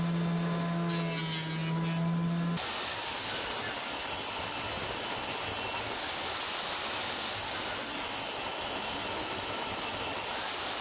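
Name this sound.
jointer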